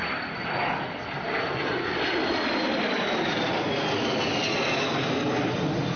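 Jet noise from a Kawasaki C-1 military transport's two turbofan engines as the aircraft flies low overhead, with a high engine whine that falls steadily in pitch as it goes by.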